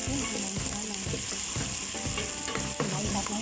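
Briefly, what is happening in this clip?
Diced red onions sizzling in hot oil in a steel pot, stirred with a wooden spatula.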